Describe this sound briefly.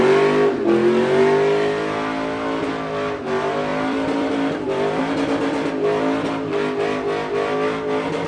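Chevrolet Silverado pickup engine held at high revs during a burnout, with tyre hiss as the rear wheels spin.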